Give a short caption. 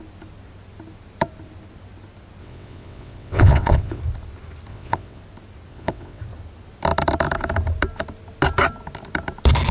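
Knocks, thumps and rattling scrapes on a close-up action camera as a boa constrictor strikes at a rat held in feeding tongs and the camera is jolted. A few faint clicks come first.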